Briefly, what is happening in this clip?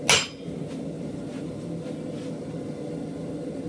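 Hammer blows on a blacksmith's butcher tool, driving it into hot steel held in a vise to chase detail into a forged animal head.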